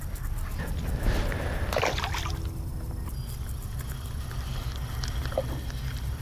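Low steady rumble of wind on the microphone, with a brief splash of water about one and a half seconds in as a small fish is tossed back into the pond.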